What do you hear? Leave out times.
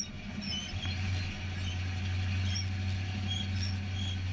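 Race car engine heard from inside the cockpit, running at a fairly steady pace.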